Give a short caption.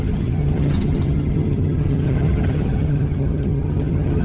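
ADL Dart SLF single-decker bus's diesel engine running under way, heard from inside the passenger saloon; its note shifts up and down as the bus drives, with short interior rattles.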